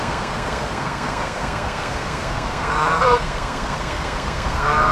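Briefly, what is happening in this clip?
Canada geese honking.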